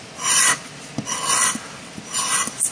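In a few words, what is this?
scratch-off ticket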